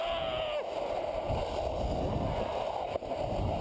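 Makeshift plastic sled sliding fast down an icy road, a continuous rushing scrape and rumble with wind buffeting a helmet-mounted camera's microphone. A short yell rings out in the first second.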